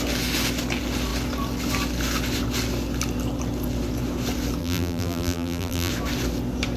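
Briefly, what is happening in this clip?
Close-up chewing and mouth sounds of a person eating pizza, with small irregular clicks and wet smacks, over a steady low hum.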